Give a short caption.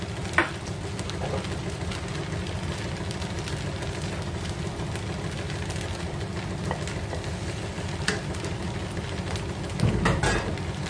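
Egg fried rice sizzling in a nonstick frying pan while a wooden spatula stirs and turns it. There are a few sharper knocks of the spatula against the pan.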